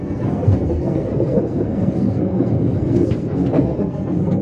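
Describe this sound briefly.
Bandung Raya local train running on the rails: a steady noise of wheels on track with scattered clicks.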